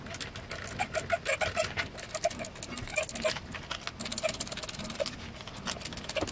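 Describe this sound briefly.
Small screws being turned by hand with a hex driver into plastic scale parts, with many light clicks and rattles of the parts being handled. In a few stretches a squeaky creak repeats as the screws turn.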